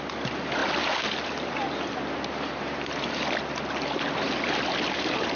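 Small waves washing over a shallow reef shore and water splashing around a person wading through it, with a louder rush of water about half a second in.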